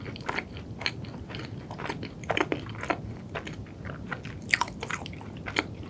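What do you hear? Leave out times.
Close, crunchy chewing and biting of a flaky, crisp-layered pastry: a dense, irregular run of small sharp crackles.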